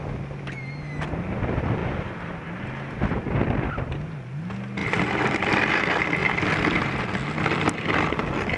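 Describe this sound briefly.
Ram 2500 pickup truck running while plowing snow, over a steady rough noise.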